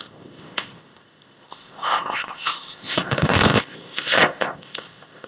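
Pages of a picture book being turned and handled: a light tap about half a second in, then a rustling paper swish that is loudest about three seconds in, and another sharp tap shortly after.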